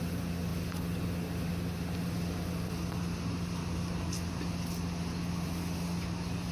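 A steady low mechanical hum, unchanging throughout, with a few faint clicks scattered through it.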